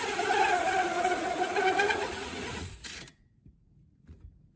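Cordless drill spinning a 5-inch hole saw through the plastic wall of a septic tank: a steady motor whine with the saw teeth grinding into the plastic. The drill stops about three seconds in, leaving a few faint clicks.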